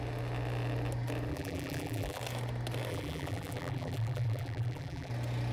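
A log splitter's steel wedge forcing its way slowly into a hardwood firewood log: the wood crackles and gives scattered sharp cracks as the fibres split, over a steady low machine hum.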